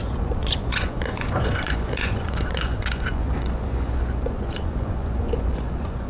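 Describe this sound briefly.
Wooden chopsticks clicking against a porcelain rice bowl as rice is shovelled into the mouth.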